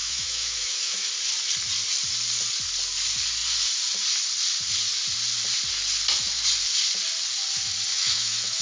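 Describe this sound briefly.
Cubes of raw beef sizzling on a hot flat-top griddle: a steady high frying hiss, with a few sharp clicks scattered through it.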